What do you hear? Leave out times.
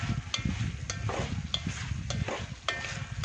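Quail eggs sizzling in satay sauce in a steel wok while wooden chopsticks stir them, with many sharp clicks and scrapes of the chopsticks on the wok.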